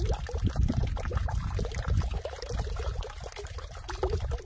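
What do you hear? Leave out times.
Water falling without pause into a full stone water basin (sugwak), a continuous splashing trickle with an uneven low rumble underneath.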